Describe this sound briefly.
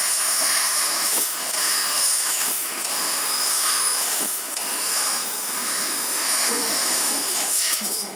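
Fiber laser cutting machine cutting stainless steel sheet.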